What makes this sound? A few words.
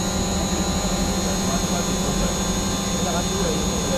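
drone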